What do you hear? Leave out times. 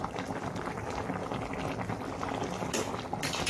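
Fish stew with potatoes and greens boiling in a pot: a steady crackle of bubbles popping.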